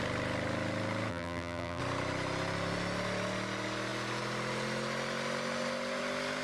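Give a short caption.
Audi RS6 C8's twin-turbo V8 through a Capristo stainless cat-back exhaust making a full-throttle pull on a chassis dyno.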